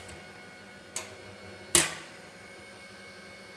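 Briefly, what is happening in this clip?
Electric motor of an ICKO Star honey extractor running with a steady hum, broken by a few sharp clicks and knocks.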